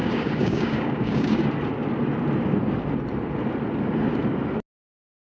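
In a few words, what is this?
car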